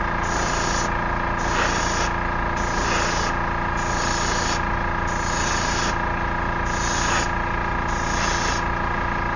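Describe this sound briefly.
Airbrush spraying acrylic paint in short hissing bursts, one trigger pull after another with brief pauses between.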